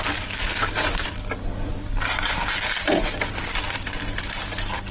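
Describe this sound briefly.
Thin, brittle sheets of ice crystals from inside a frozen ice ball being pulled apart and crushed by fingers: a dense run of small sharp cracks and clinks, with busier stretches of crackling.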